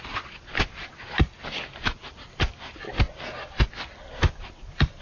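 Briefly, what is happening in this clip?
Earth and small stones being tamped down around the base of an upright wooden post, packing it firm.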